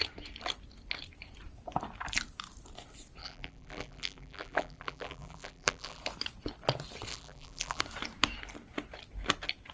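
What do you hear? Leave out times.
Close-miked chewing of a soft layered strawberry chocolate cream dessert, with many sharp wet mouth clicks and a spoon scooping from its plastic cup.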